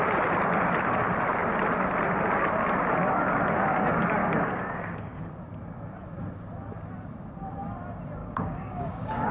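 Cricket crowd chattering, dying down about halfway through to a faint hush. Near the end comes a single sharp crack of bat on ball as a short delivery is cut.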